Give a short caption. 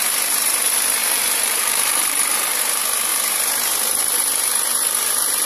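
Corded jigsaw fitted with a long straight cloth-cutting knife blade, running continuously as the blade saws up and down through a thick block of foam. The motor gives a steady high whine over a rattling hiss.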